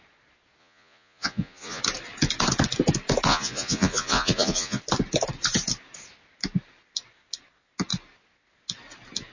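Typing on a computer keyboard: a quick run of keystrokes for about four seconds, then a few scattered single key presses.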